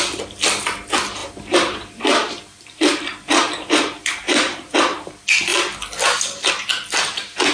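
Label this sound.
chewing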